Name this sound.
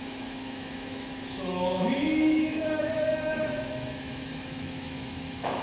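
machine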